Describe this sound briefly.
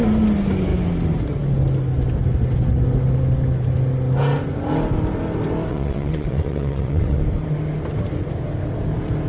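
Ferrari F430's V8 through its aftermarket X-pipe exhaust, lapping a track.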